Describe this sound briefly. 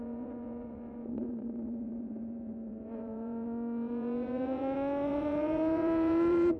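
2020 Kawasaki Z900's 948 cc inline-four through a full titanium SC-Project exhaust, heard from the rider's seat. It holds steady revs.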